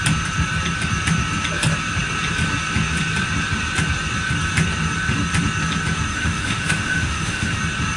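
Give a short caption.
Phoenix electric motor spinner running steadily, its motor and spinning flyer giving a steady high hum, with irregular faint ticks.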